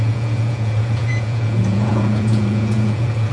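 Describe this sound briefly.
Steady low electric hum of a running kitchen appliance.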